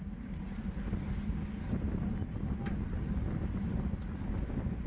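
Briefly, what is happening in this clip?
Wind buffeting a bike-mounted camera's microphone while a road bike is ridden in a racing pack at about 26 to 28 mph, a steady low rumble mixed with tyre and road noise.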